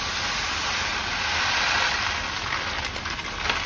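Uncooked rice grains pouring from a bag into a wooden box, a steady hiss that swells to its loudest about two seconds in and then eases.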